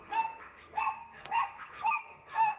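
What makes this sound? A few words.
dog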